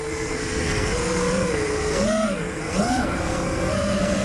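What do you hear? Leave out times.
Racing quadcopter's T-Motor F40 Pro III brushless motors and props whining, picked up on the drone's own onboard camera, the pitch swooping up and down with the throttle.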